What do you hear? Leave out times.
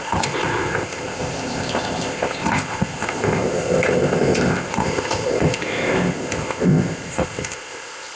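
Hand caulking gun clicking and creaking irregularly as its trigger is squeezed to push construction adhesive out of a cartridge, with small handling knocks.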